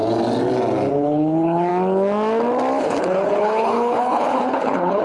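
Car engine accelerating hard down a drag strip, its pitch climbing steadily, with one upshift about two and a half seconds in before it climbs again and levels off.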